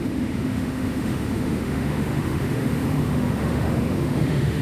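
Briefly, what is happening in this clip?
Steady low rumble of road traffic.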